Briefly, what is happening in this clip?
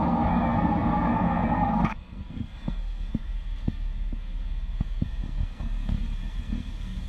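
Amphibious bus engine running steadily under load as the bus motors through the water.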